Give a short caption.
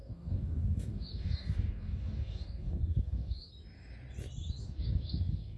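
Small birds chirping on and off in the background over a rough, uneven low rumble and rustle close to the microphone.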